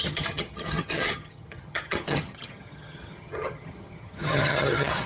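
Metal clinks and rattles from a tubular oil lantern being handled as it is lit: a quick run of light clicks, a sharp knock about two seconds in, then a short scraping rub of the lantern's mechanism near the end. The owner says the lantern is stiff and needs oiling.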